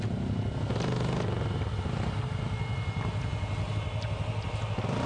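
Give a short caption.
ATV engine running at low revs, with a fast, even firing pulse, as the quad crawls over rocks in a creek bed.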